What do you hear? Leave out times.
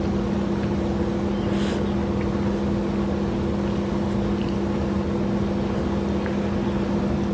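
A steady low machine hum with a couple of constant low tones in it, unchanging throughout.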